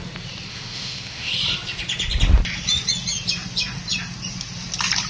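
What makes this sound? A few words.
water splashing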